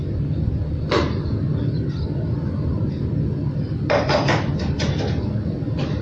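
Bicycle seatpost with saddle being worked down into a mountain bike's seat tube: a single click about half a second in, then a quick cluster of knocks and clunks a little past the middle and a few lighter ones after, over a steady low background hum.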